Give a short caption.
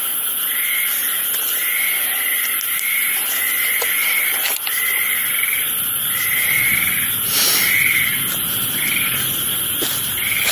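An animal calling at night.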